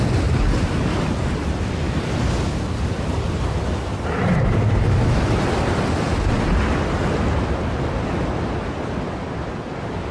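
Flash floodwater rushing down a forest creek channel: a loud, steady torrent that swells about four seconds in and again a couple of seconds later.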